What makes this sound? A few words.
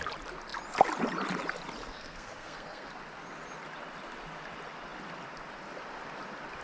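river water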